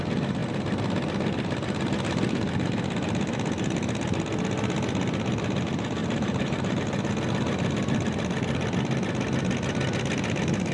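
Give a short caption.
John Deere 40's two-cylinder engine running steadily under load as it drags a tractor-pulling sled at a crawl, with another tractor engine running behind it.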